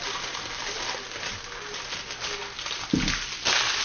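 Trading cards being handled and stacked on a table, a steady rustle of card stock sliding together. A short low thump comes about three seconds in, and a louder rustle near the end.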